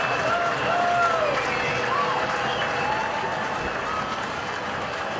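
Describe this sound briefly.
Stadium crowd cheering and applauding: a steady wash of clapping with scattered shouts rising out of it.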